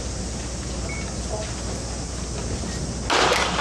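A hushed, steady background hiss, then a single sharp crack from the starter's pistol about three seconds in, echoing. It signals the start of a sprint race, and crowd noise begins to swell right after it.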